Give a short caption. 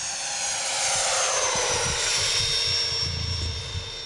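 Twin 70 mm twelve-blade electric ducted fans of a large RC airliner model making a low pass.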